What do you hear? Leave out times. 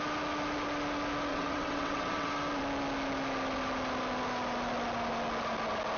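Motorcycle engine running at a steady cruise under a constant rush of wind.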